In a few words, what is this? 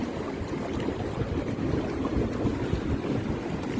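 shore water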